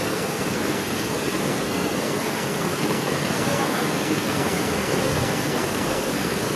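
Steady, even hiss of noise with no speech.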